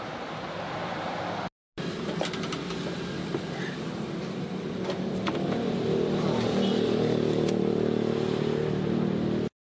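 Roadside traffic noise with a motor vehicle engine running, swelling louder through the middle and holding for a few seconds. Over it come a few sharp metal clinks of a ladle against a steel pot. The sound cuts out abruptly twice for a split second.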